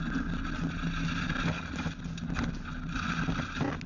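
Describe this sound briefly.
Rally car's engine running hard at high, steady revs, heard from inside the cabin, with road noise and frequent sharp knocks from the gravel stage.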